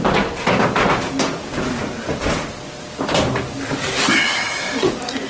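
Handling of a small plastic paint cup: soft rustles and light taps as it is lifted away from the canvas, then a sharp knock about four and a half seconds in as it is set down on the table.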